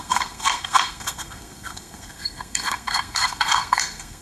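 Sharp little clicks and taps of small plastic and metal camera-mount parts being handled and screwed together: a cold shoe mount being threaded onto the mount of a Removu A1 wireless microphone receiver. The clicks come in two short runs with a pause in between.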